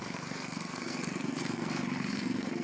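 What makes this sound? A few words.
engine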